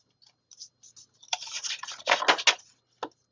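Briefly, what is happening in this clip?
Paper pages and card inserts of a ring-bound planner being turned and handled: rustling with light clicks, in several short bursts.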